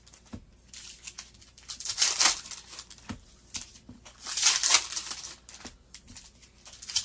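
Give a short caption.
Plastic trading card pack wrappers being torn open and crinkled by hand, in four separate bursts of crinkling.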